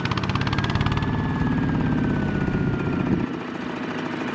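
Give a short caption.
Single-cylinder diesel engine of a two-wheel walking tractor running steadily under load as it pulls a loaded trailer through mud.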